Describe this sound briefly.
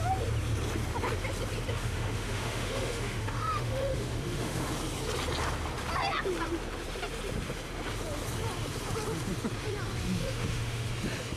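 Steady low rumble of a moving vehicle and wind on the microphone, with children's shouts and calls breaking in over it now and then.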